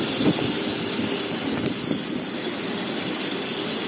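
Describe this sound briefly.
Aerosol can of Liquid Moly diesel intake cleaner spraying into an intake manifold.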